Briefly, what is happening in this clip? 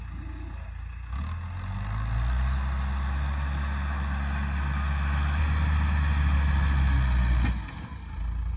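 A John Deere 310E backhoe's four-cylinder diesel engine throttling up and down as it works.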